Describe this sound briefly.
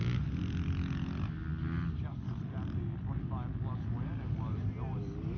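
Several motocross bike engines revving up and down as the bikes race around the track, the pitch rising and falling over and over.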